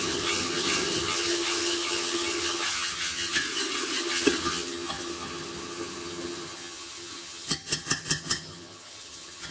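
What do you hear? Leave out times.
Potatoes and peas sizzling in a hot pan.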